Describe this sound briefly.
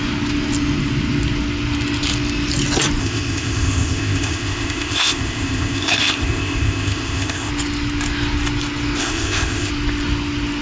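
Fillet knife scraping and clicking along a flounder's backbone as the fillet is cut free.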